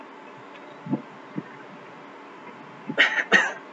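A man clearing his throat twice in quick succession near the end, over a low steady room hiss.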